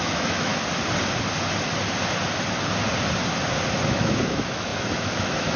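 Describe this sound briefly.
Steady rush of a river's whitewater pouring over a standing play wave.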